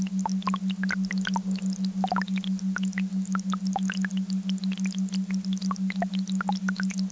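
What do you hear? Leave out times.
Binaural-beat tone.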